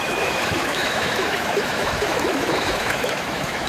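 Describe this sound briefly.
Steady flow of a shallow, fast river current, gurgling and rushing.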